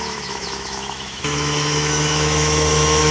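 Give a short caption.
Small motorboat's outboard motor running at speed, its pitch rising and falling as the boat turns and changes throttle.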